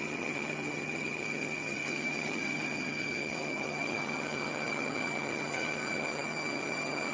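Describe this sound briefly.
Metro train arriving at an underground station: wheels running on the rails with a few clacks at the rail joints and a steady high-pitched squeal.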